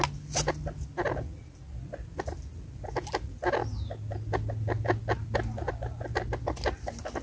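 Francolins pecking at seed on a wooden stump: a quick, irregular run of soft taps and clicks, with a few short low clucks.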